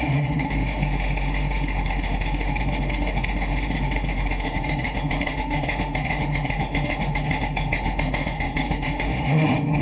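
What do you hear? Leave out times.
1968 Pontiac Firebird's freshly built 400 V8, with a lopey cam and Doug's headers, heard at the exhaust from beneath the car.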